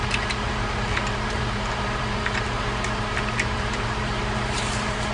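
A few faint, sparse clicks and ticks of small metal reel parts as the Shimano Calcutta 251's side plate is meshed back onto its frame, over a steady low hum.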